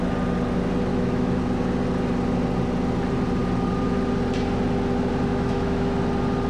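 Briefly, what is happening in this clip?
Kubota KX91-2 mini excavator's diesel engine idling.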